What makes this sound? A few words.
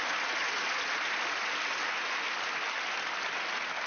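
audience applause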